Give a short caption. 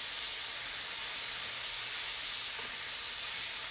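Oxy-fuel cutting torch hissing steadily and loudly as it cuts steel.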